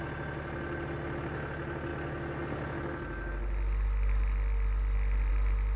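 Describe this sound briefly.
John Deere 5065E tractor's diesel engine running steadily with no sputter, its clogged in-tank fuel filter now cleaned.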